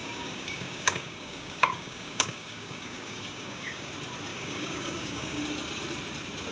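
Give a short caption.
Meat cleaver chopping through roast duck on a thick wooden chopping block.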